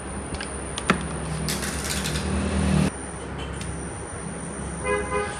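A transformer soldering gun is clicked on and hums steadily for about two seconds, with a hiss as the solder melts on the wire joint, then cuts off. Later a brief pitched toot sounds, and a low thump comes near the end.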